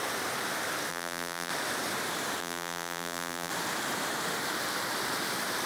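Reservoir overflowing: water pouring over the spillway crest of the dam and rushing through the channel below, a steady, even rush of water.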